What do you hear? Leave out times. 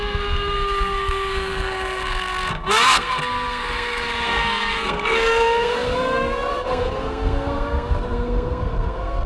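Ferrari 430 Scuderia's V8 with headers and a free-flowing exhaust, running loud under way: its pitch rises as it accelerates and sags as it eases off, broken several times by sharp cracks at the gearshifts, over a low rumble.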